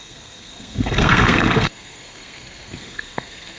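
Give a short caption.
Scuba diver's breathing through a regulator underwater.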